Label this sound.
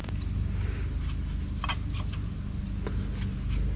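parts handling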